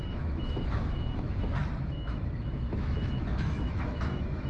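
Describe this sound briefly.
Heavy machinery running with a rumbling engine and irregular metallic clanks, while a warning beeper sounds a steady, fast series of high beeps.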